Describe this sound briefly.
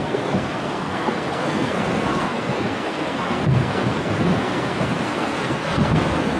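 Rushing whitewater of a brook's class II rapids, heard from a canoe moving through them: a steady dense splashing hiss, with a dozen or so short low thumps scattered through it.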